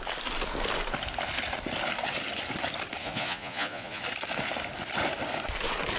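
A collapsible hooped mesh keep net rustling and scraping as it is handled on dry, stony ground, with the carp inside flapping and thudding in an irregular run of knocks and slaps.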